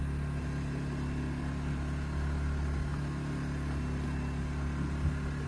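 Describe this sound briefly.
Small engine running steadily, a constant even hum.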